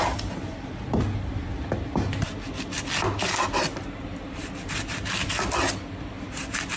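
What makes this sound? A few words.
knife chopping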